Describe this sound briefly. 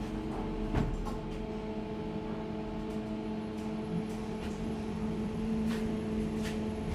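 A 2014 Kone passenger elevator's doors closing and the car running between floors.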